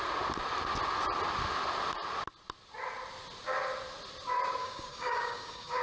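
Steady noise with a few sharp clicks, broken off about two and a half seconds in. Then an animal calls five times in a row, each call short and a little under a second apart.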